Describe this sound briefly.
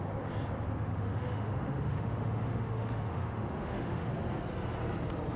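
Heavy diesel engines running steadily: a low drone whose pitch steps up and down, with faint gliding whines in between.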